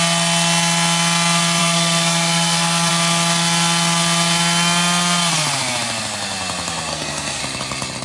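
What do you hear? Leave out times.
Shindaiwa 59cc two-stroke chainsaw running at high revs with a steady note.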